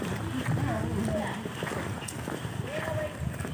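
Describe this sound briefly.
Footsteps on an asphalt path at a walking pace, with people talking faintly nearby.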